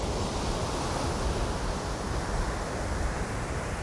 Zhiben, Taiwan - Seaside
Sound of the waves, Sandy beach, Seaside, Zoom H6 M/S
17 January 2014, 13:52